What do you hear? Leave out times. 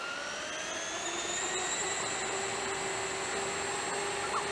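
Traxxas E-Maxx RC monster truck's electric drivetrain whining at speed over tyre noise on asphalt.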